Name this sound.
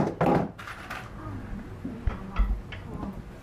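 drill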